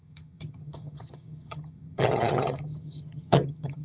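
Domestic sewing machine sewing long basting stitches (stitch length 5) through a paper foundation and fabric in one short burst about two seconds in, after light paper handling. A single sharp click follows about a second later.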